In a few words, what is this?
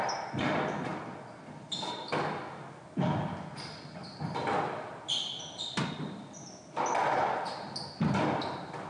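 squash ball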